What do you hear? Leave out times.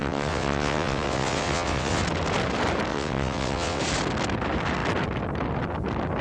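Strong wind blowing across the microphone.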